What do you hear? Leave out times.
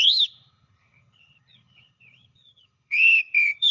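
Oriental magpie-robin singing.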